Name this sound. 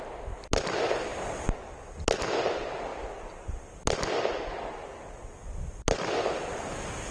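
pistol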